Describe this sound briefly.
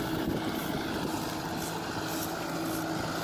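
Kubota M6040SU tractor's four-cylinder diesel engine running steadily under load as the tractor works a rear rotary tiller through grassy field.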